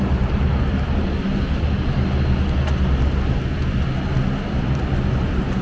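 Steady low rumble of outdoor background noise, heaviest in the bass, with no distinct events.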